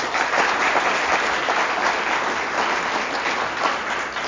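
Audience applauding, a dense patter of clapping that begins to die away near the end.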